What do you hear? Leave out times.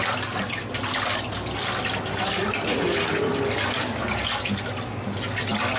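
Water running from a hose into the steel bowl of a spiral dough mixer.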